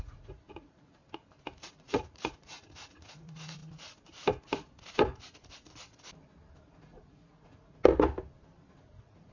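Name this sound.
food preparation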